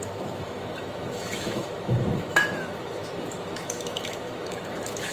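Water poured into a steel bowl and tipped into an aluminium pressure cooker of soaked chana dal, a faint steady trickle, with one sharp metal clink about two and a half seconds in.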